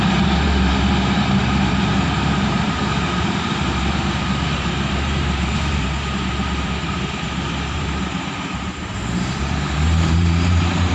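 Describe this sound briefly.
Diesel engines of a State Railway of Thailand THN diesel railcar train running steadily as the train pulls away, the drone slowly fading as it recedes.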